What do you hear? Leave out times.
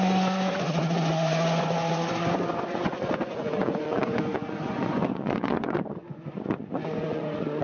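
Rally car passing at speed.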